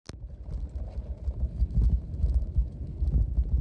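Phone microphone rubbing and knocking against clothing, giving a steady low rumble with irregular thuds, with a sharp click as the sound begins.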